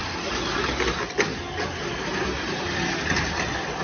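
Tamiya Mini 4WD cars running on a multi-lane plastic track: small electric motors whirring with a plastic rattle, and a sharp clack about one and a half seconds in.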